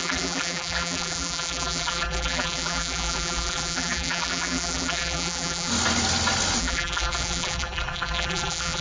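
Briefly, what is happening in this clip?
Steady hiss of water running from a hose into a plastic bucket while lime powder is mixed into it.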